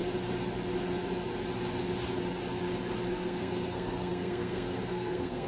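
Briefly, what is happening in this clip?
Steady machine hum, a constant drone with a steady tone over a faint hiss.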